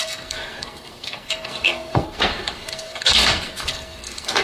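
Scattered knocks, clunks and scrapes of an aluminium radiator and fan-shroud assembly being worked down into place in a BMW E36's engine bay. The loudest clatter comes about three and a half seconds in.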